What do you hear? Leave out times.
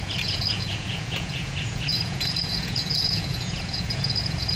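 Insects chirping in a fast, high, pulsing trill with short breaks, over a low steady rumble.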